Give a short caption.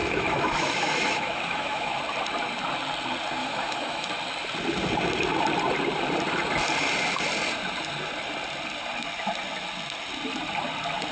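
Scuba diver breathing through a regulator, heard underwater through the camera housing.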